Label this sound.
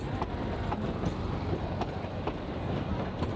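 train cars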